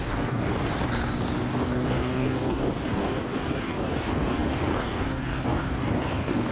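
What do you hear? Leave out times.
Wind rushing over the microphone of a moving vehicle, with its engine running underneath. The engine note holds steady for a while.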